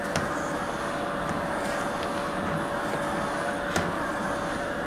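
Steam cleaner running while its microfiber head is worked over carpet: a steady hiss of steam with a steady hum, and a couple of faint clicks.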